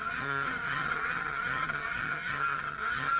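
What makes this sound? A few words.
snowmobile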